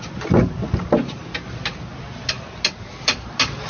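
Handling noise from a handheld phone: irregular light clicks and knocks, with a duller thump about half a second in.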